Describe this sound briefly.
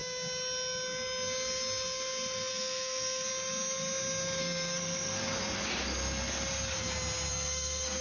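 Opened hair dryer's small fan motor running steadily with a high whine.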